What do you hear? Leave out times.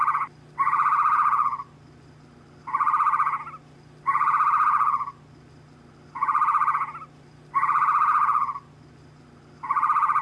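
Call played as the ostrich's sound.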